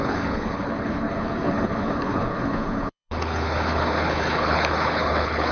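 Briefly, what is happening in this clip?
Steady drone of a truck's engine and road noise heard from inside the cab while driving, with a constant deep hum.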